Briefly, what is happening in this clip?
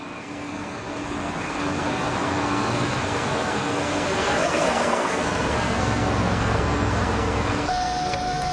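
A Chevrolet car drives up and passes close by, its engine and tyre noise growing steadily louder, with a deep rumble as it goes right over.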